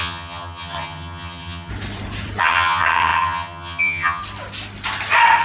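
Male eclectus parrot giving two loud squawks, one about halfway through and one near the end, with a short, higher call between them, as it is misted with a pump spray bottle. Quick hisses of the spray run under the calls.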